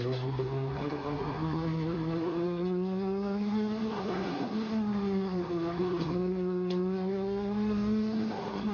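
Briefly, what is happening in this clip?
Race car engine heard from inside the cockpit, running hard at speed.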